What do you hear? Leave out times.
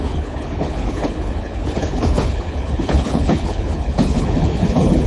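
O-scale electric model trains running on sectional track, wheels clicking over the rail joints with a steady hum.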